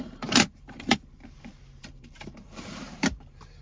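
Plastic sliding tray in a pickup's center console being set back on its tracks: a short sliding scrape about half a second in, then a sharp click, and another click near the end.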